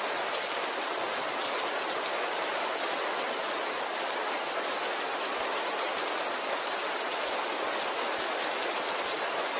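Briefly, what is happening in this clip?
Rain falling steadily: an even, unbroken hiss of many drops, mostly high and with little low rumble.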